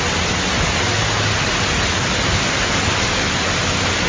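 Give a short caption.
Steady hiss of heavy rain falling, with a low rumble underneath.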